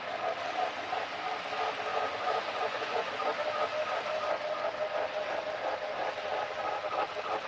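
Model train of tank cars rolling past, its wheels running on the track in a steady, continuous clatter.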